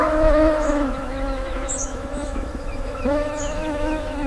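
Mosquitoes buzzing in flight: several overlapping whining tones that waver in pitch, with one swooping close past about three seconds in.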